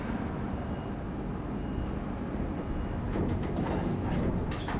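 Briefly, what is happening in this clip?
Metal clanks and knocks of a lorry trailer's rear door locking bars being released and the doors swung open, over the steady rumble of idling diesel lorries.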